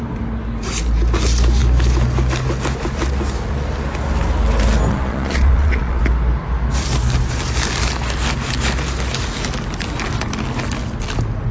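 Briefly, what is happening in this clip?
Plastic potting-mix bags crinkling and rustling as they are handled.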